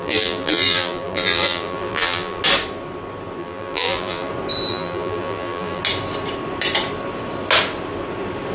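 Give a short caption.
Kitchen utensils clinking and knocking against a bowl and cooking pot in irregular taps as young coconut meat is spooned into the simmering soup.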